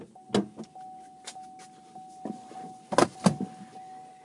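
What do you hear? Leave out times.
A car's interior warning chime sounds as one steady tone with knocks and thumps of someone getting into the passenger seat.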